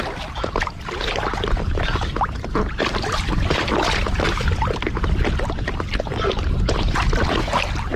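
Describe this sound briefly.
Water splashing and sloshing close by, a dense run of small irregular splashes and knocks.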